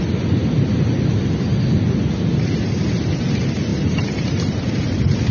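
Wind buffeting the microphone: a steady low rumbling noise with a couple of brief louder gusts near the end.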